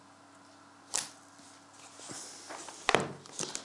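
Cardboard trading-card box being handled as its lid comes off and a smaller inner box is taken out: a single sharp click about a second in, then a short patch of cardboard scraping and knocking near the end, over a faint steady hum.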